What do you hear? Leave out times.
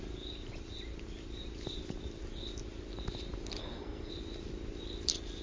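A high, even chirp repeating quickly and steadily throughout, typical of an insect calling. Baby vervet monkeys handle and clamber over the camera, making scattered rustles, taps and knocks.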